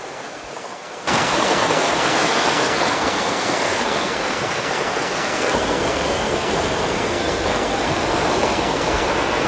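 Fast mountain stream rushing over rocks, a steady rush of water. It jumps louder about a second in, and a deeper rumble joins around the middle.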